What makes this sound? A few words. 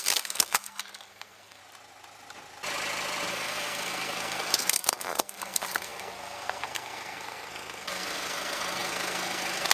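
plastic crushing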